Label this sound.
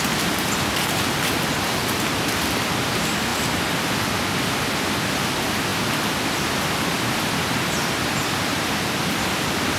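rain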